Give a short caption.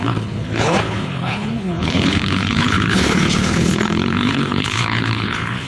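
Motocross dirt bike engines revving around a track, the pitch climbing and dropping again and again with throttle and gear changes.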